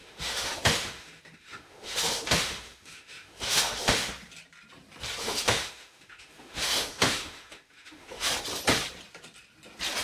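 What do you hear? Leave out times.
Weaving at an 8-harness floor loom.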